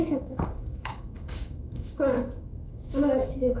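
A young girl's voice making short, breathy exclamations, with a couple of light thumps from her cartwheels.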